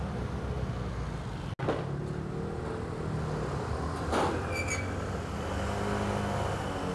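Street traffic: motor scooter and car engines running and passing, a steady low rumble with shifting engine tones.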